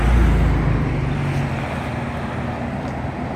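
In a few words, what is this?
car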